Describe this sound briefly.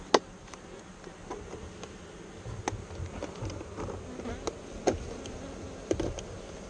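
Honeybees buzzing steadily around an open hive, with occasional sharp clicks and knocks.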